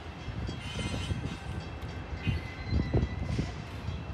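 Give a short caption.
Diesel locomotive air horn sounding two blasts over the rumble and clatter of a train on the rails.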